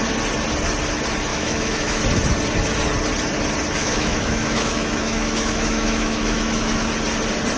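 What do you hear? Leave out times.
Horizontal hydraulic cardboard baler and its feed conveyor running: a steady machine drone with a few held hum tones under it.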